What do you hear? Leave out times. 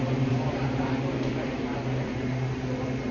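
Steady low mechanical hum of plant machinery or ventilation in a large warehouse, with indistinct voices in the background.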